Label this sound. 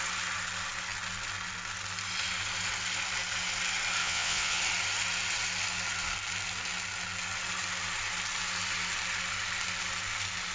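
frying batter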